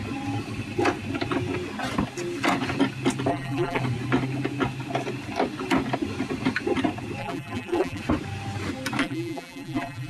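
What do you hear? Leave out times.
Short self-tapping screws being driven by hand with a screwdriver into 3D-printed plastic, with irregular clicks and creaks of the tool and parts, in clusters.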